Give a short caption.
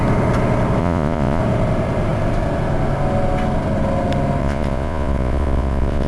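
Mercedes-Benz Citaro Facelift city bus idling at the stop, heard from behind at its rear engine end: a steady low engine rumble with a thin steady whine, and a few slow rises and falls in pitch.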